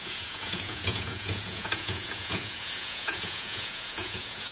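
Chopped onion and ginger-garlic paste sizzling in a little oil in an aluminium pan while a wooden spatula stirs them, scraping and tapping against the pan in short clicks over a steady hiss. The sizzle dips briefly near the end.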